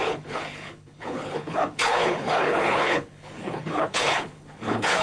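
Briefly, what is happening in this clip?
A hand tool shaving and scraping a kiaat (Pterocarpus angolensis) board by hand, in repeated rough strokes at an uneven pace with short pauses.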